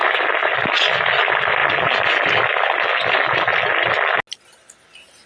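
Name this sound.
frying pan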